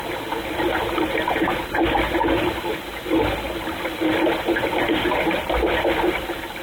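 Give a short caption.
Lake water splashing and gurgling against the hull of a Goat Island Skiff sailing dinghy under way, in irregular small slaps.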